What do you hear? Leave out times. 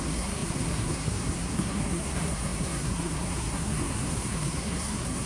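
Helicopter engine and rotor noise heard from inside the cabin: a steady, loud, unbroken drone, strongest at the low end.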